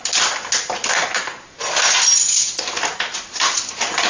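Crinkly bag of dry loose herbal tea rustling and crackling as dry herbs are scooped out of it, in a run of short sharp crackles with a louder stretch a little before the middle.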